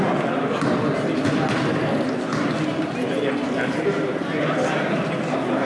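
Indoor gym ambience: indistinct chatter in a large echoing hall, with basketballs bouncing on the hardwood court during warm-ups, several sharp bounces standing out in the first half.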